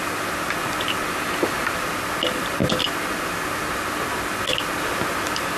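Scattered light clicks and taps of die-cast model cars and the plastic decks of a model car transporter being handled, with a cluster of clicks around two and a half seconds in and the sharpest pair about four and a half seconds in, over a faint steady hiss.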